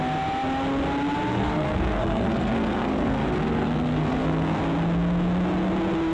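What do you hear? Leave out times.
Historic racing car engines revving hard as the cars accelerate away. Several engines overlap, each climbing in pitch through a gear and dropping back at the upshifts.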